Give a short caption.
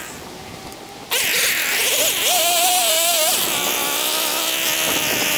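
Chainsaw running and cutting through a shrub's stems.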